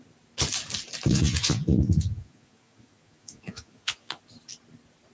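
A rustling handling noise lasting about two seconds, then a few faint single clicks of a computer mouse.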